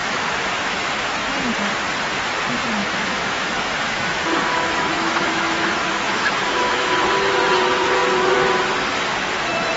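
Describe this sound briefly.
Steady outdoor night ambience: an even hiss, with a few faint held tones coming and going.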